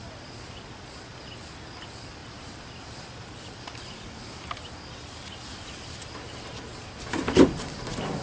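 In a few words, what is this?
outdoor ambience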